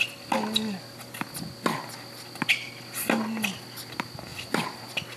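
Tennis rally: sharp pops of the ball struck by rackets and bouncing on the hard court, one about every second or second and a half, with a few short high squeaks between them.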